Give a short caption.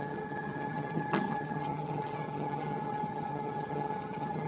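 Sole treadmill running.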